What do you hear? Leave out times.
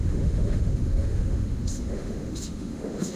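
Low rushing noise of a shallow rocky river, slowly fading.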